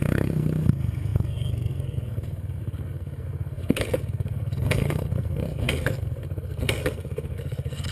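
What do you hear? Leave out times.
Dirt bike engine running at low revs on a rough downhill dirt trail, with wind rushing over the helmet-mounted microphone at times and the bike clattering and scraping over ruts and brush.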